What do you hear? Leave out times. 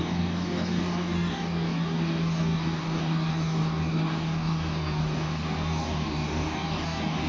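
Komatsu D68ESS crawler bulldozer's diesel engine running steadily while the machine pushes soil with its blade.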